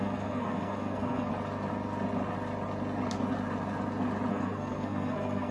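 Food processor motor running steadily with its blade whizzing, emulsifying butter into a béarnaise sauce; it is switched off and cuts out abruptly near the end.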